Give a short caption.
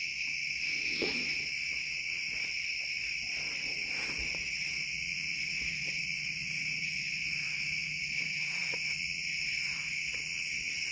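Steady chorus of crickets and other night insects, a continuous high-pitched trill, with a few faint handling clicks.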